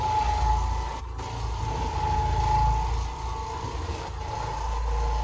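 Oreck Orbiter orbital floor machine running steadily as it scrubs carpet with a pad, its motor giving a low rumble and a wavering high whine. The sound swells and eases every few seconds as the machine is worked back and forth.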